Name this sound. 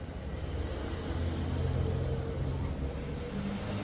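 rumble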